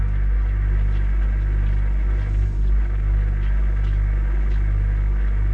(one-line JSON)
{"title": "remscheid: johann-sebastian-bach-straße - the city, the country & me: refrigerator", "date": "2014-03-27 22:55:00", "description": "inside a refrigerator\nthe city, the country & me: march 27, 2014", "latitude": "51.18", "longitude": "7.18", "altitude": "347", "timezone": "Europe/Berlin"}